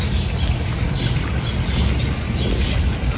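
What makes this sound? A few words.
fountain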